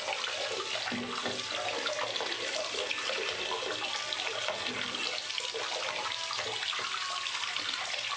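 Bathtub tap running steadily, its stream splashing over a cluster of rock crystals held under it and into the tub.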